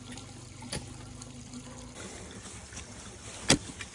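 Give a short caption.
Bamboo being worked by hand: scattered sharp knocks and taps at irregular intervals over a faint steady hiss.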